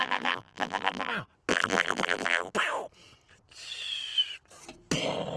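A man imitating machine-gun fire with his voice: several bursts of rapid rat-a-tat pulses, about ten a second. Then a thin high tone about three and a half seconds in, and a short rough burst near the end.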